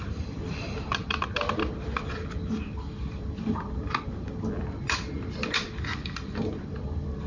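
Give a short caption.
Packaging of a wireless mouse being opened.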